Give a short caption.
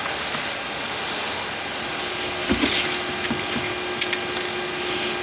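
Small screws clinking in a hand and light handling of a cordless drill/driver: a few soft clicks and taps.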